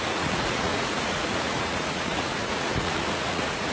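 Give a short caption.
Steady, loud, even hiss of noise, like static or rushing water, with no calls or other distinct sounds in it.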